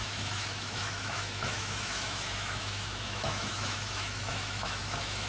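Chopped citron (narthangai) and onions sizzling in oil in a pressure cooker pan while a wooden spatula stirs them, with a few light knocks of the spatula against the pan.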